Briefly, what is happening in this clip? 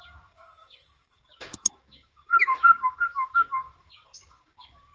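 Black-capped lory calling.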